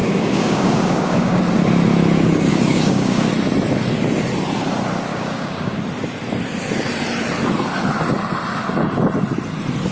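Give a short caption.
Highway traffic passing close to the roadside.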